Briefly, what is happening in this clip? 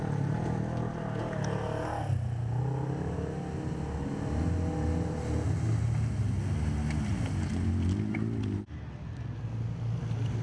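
Side-by-side UTV engines revving as the vehicles drive through a shallow river, their pitch rising and falling with the throttle, with water splashing around the wheels.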